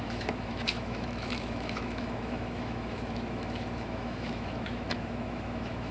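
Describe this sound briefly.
Close-miked eating sounds: soft chewing of fried milkfish, with scattered small wet mouth clicks and smacks. A steady low hum runs underneath.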